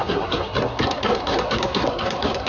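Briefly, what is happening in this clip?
Brother PE770 embroidery machine stitching out a design at a slow 300 stitches per minute.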